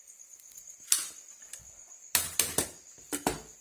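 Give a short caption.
Scattered knocks and light metallic clatters from a hand riveter and loose steel rivets being handled on the laminated top of a plywood hardcase. A steady high cricket chirr runs underneath.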